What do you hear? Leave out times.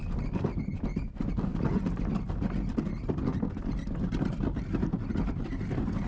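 A kayak being moved over a gravel path and shingle.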